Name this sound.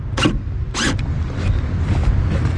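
power tools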